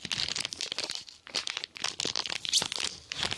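Trading cards and a foil booster-pack wrapper being handled: irregular crinkling with short, light clicks, easing off briefly midway.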